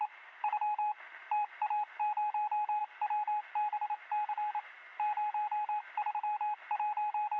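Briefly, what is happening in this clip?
Morse code beeping: a single high tone keyed on and off in quick dots and dashes over a faint radio-like hiss.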